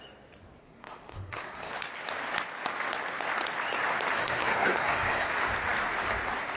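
Audience applauding: it begins about half a second in with a few sharp, close claps standing out, swells into a steady round of applause, and fades toward the end.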